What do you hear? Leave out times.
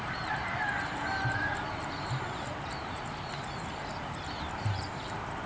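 Outdoor morning ambience: small birds chirping over and over in short, high calls over a low, steady rumble, with a few dull low thumps.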